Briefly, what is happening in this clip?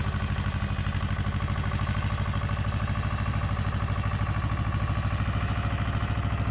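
Goldoni 933 RS DT compact tractor's diesel engine running steadily under load as it pulls a tine scarifier through the soil.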